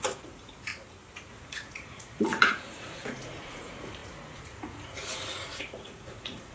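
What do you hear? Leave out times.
Close-miked wet eating sounds from two people eating by hand: lips smacking, sucking and slurping, with scattered small clicks.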